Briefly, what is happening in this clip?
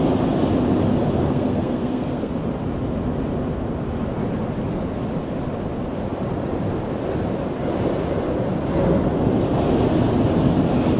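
Ocean surf breaking on a beach.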